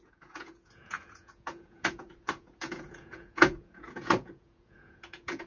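Plastic clicks and clacks of a cassette being handled in the open cassette door of a Pioneer CT-656 cassette deck, with the door pushed shut. There are about a dozen sharp clicks, the two loudest clacks a little past the middle, over a faint steady hum.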